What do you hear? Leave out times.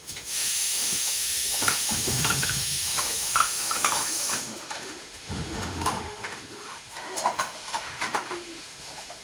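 Rottweiler chewing and crunching mutton bones: a run of irregular sharp cracks and clicks.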